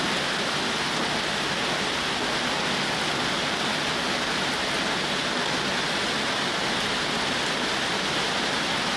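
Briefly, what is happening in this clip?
Heavy rain shower pouring down steadily, with scattered sharper drop hits.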